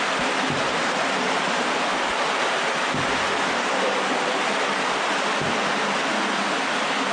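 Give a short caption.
Shallow stream water flowing steadily through a corrugated steel culvert, an even rushing sound with no change in level.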